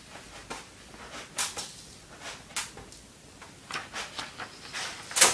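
Cat pawing and scratching at the litter in a plastic litter box: a string of short gritty scrapes and rattles, with one louder clatter about five seconds in.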